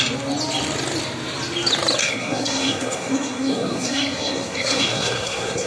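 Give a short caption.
House sparrows chirping in short, scattered calls.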